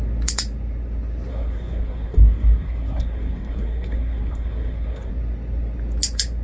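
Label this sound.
clicker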